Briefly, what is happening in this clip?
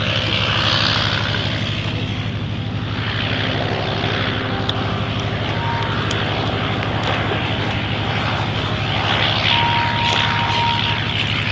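Blériot XI monoplane's piston engine and propeller running steadily in flight overhead.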